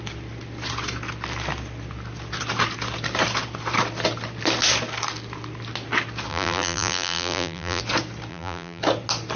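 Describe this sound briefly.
Slime being squished and kneaded by hand in a glass dish, giving scattered sharp crackling clicks and pops.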